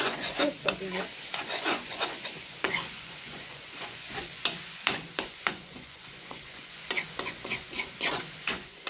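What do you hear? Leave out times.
Metal spatula scraping and tapping against a metal kadai as egg bhurji is stirred, over a steady sizzle of the eggs frying; the eggs are being cooked down until dry.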